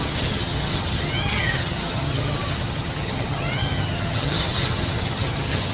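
Stray white-and-tabby cat meowing for food, three calls a couple of seconds apart, each rising and then falling in pitch, over a low steady rumble.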